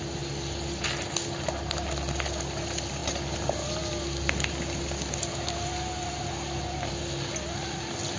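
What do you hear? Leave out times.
Pani puri shells sizzling steadily as they deep-fry in hot oil in a metal wok.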